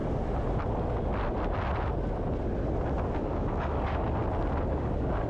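Wind buffeting the microphone: a steady low rumble with a few brief rushes of hiss.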